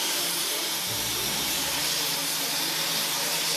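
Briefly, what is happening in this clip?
Oxy-fuel cutting torch hissing steadily as it cuts through a car's steel subframe, with a low rumble that comes and goes underneath.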